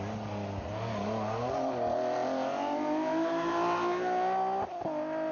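BMW E36 3 Series race car's engine under hard acceleration. The pitch dips briefly, then climbs steadily as the car pulls uphill. Near the end it breaks off suddenly and climbs again.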